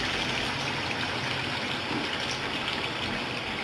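Chicken curry sizzling and bubbling steadily in oil and tomato gravy in a kadai over the flame.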